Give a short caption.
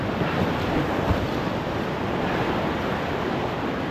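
Whitewater of the Colorado River's Sockdolager Rapid, at about 20,000 cfs, rushing and breaking around a solo canoe running through its waves: a steady loud wash of water noise with a few louder splashes.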